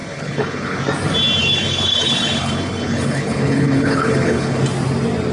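Street traffic: vehicles running and passing, with a thin high squeal about one and a half seconds in.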